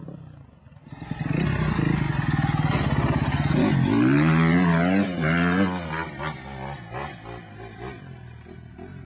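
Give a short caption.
250cc four-stroke single-cylinder motocross bike engine revving hard, its pitch climbing and dropping again and again as the rider works the throttle and shifts through the sand.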